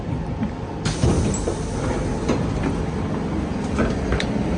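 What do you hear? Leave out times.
Singapore MRT train and station ambience: a steady rumble.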